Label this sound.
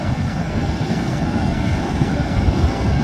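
sea waves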